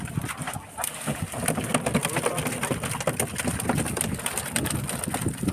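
Working noise on a small fishing boat with a net aboard: a low steady rumble under many quick clicks and knocks, with no single sound standing out.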